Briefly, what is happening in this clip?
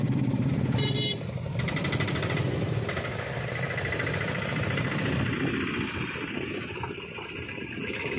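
Motorcycles and auto-rickshaws pulling away across a railway level crossing as the traffic moves off.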